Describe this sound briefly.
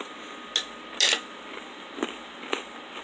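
Crinkling and clicking of plastic ration peanut butter pouches being handled and set down on a plate: a dozen or so scattered sharp crackles.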